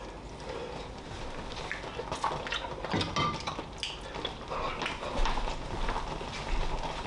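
A spoon stirring a thick stew in an enamelled cast-iron pot, with scattered light clinks and knocks of kitchenware.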